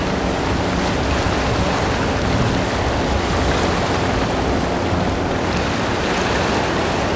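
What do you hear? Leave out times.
Steady wash of waves and wind buffeting the microphone.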